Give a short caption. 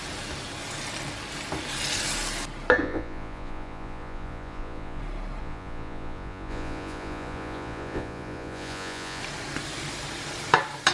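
Food sizzling and bubbling in a frying pan with a little water in it, while a wooden spatula stirs and knocks against the pan several times. Later the sizzling gives way to a quieter steady hum.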